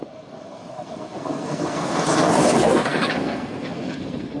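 Electric Baja Bug off-road race car driving past close by: a rush of noise with little engine sound that swells to its loudest about two and a half seconds in, then fades away.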